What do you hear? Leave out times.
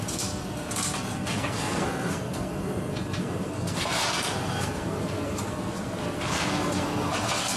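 Automated cheese-wheel turning machine at work on the ageing shelves: a steady motor hum under irregular metallic clanks, rattles and scrapes.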